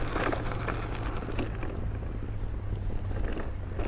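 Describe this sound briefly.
Electric bike riding noise: tyres rolling and the frame and handlebar mounts rattling with frequent knocks over the paving, under steady wind noise on the microphone.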